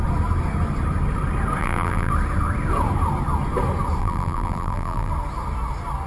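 Heavy, steady road and engine rumble from a moving vehicle, with a tone gliding up and down over it throughout, siren-like.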